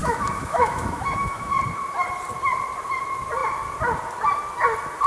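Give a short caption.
Russian hounds baying on a hare's trail: several voices overlap in short and drawn-out cries.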